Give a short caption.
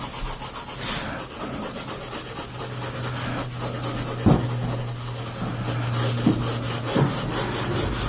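Felt-tip marker scratching rapidly back and forth on paper as an area is hatched in with colour, faint.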